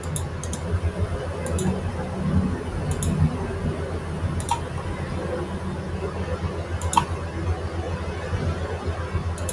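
Computer mouse clicking: about seven short, sharp clicks spread out irregularly, several in quick pairs, over a faint low hum.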